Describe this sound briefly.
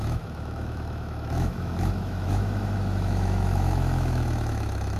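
Swaraj 843 tractor's diesel engine running hard while stuck in deep mud, its pitch rising and falling with the throttle.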